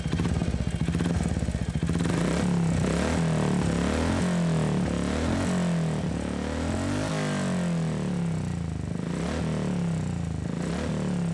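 Royal Enfield Hunter 350's single-cylinder engine running through an aftermarket Akrapovič-style hexagonal ('six-cut') slip-on silencer with a dB killer fitted, revved up and down over and over, the exhaust note rising and falling with each blip of the throttle.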